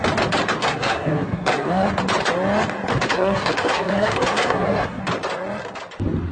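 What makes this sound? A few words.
car exhaust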